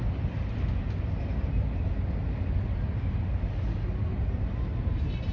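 Harbour ambience: a steady low rumble with no distinct events.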